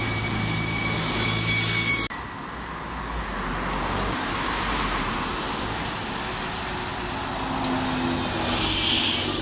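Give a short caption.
Single-deck diesel buses, Alexander Dennis Enviro200 MMCs among them, running past and pulling in with engine drone over street traffic.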